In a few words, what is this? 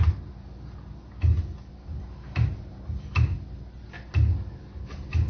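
spatula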